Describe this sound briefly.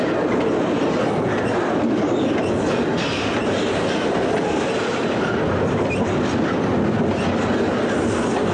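Double-stack intermodal container well cars of a freight train rolling past at speed: a steady loud rumble and clatter of steel wheels over the rail joints, with brief high wheel squeals here and there.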